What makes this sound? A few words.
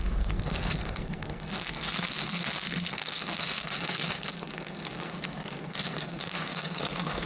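plastic wrapper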